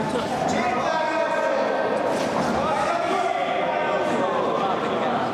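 Several people's voices at once, calling out from ringside of a kickboxing bout in a large hall, with no clear words.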